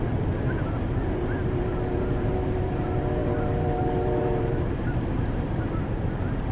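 Distant flock of snow geese calling, scattered faint honks throughout over a steady low rumble. From about a second in to about five seconds in, a steady pitched droning tone with several overtones sounds over them and then stops.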